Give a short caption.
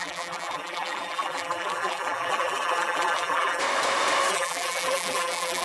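A lone diesel locomotive passing on the tracks, its engine and wheels on the rails swelling as it comes by and easing off as it moves away.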